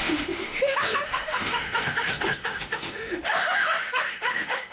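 A person laughing in short, repeated bursts.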